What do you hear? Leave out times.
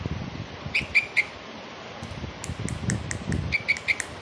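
Young caged bulbuls calling.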